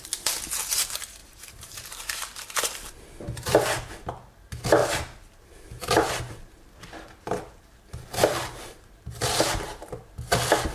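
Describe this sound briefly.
Kitchen knife cutting an onion on a chopping board.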